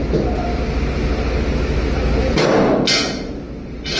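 Two sharp metallic strikes about half a second apart, the first the loudest and ringing on in the steel shipping container, typical of a hammer or bar knocking loose a wooden chock nailed to the container floor. A steady low rumble runs underneath.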